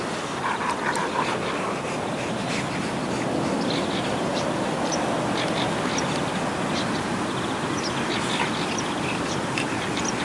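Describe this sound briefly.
Small birds chirping in short, scattered calls.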